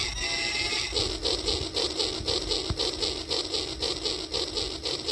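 Battery-powered Rail King toy train running on its track, giving a rhythmic chugging of about four beats a second over a steady hum, starting about half a second in.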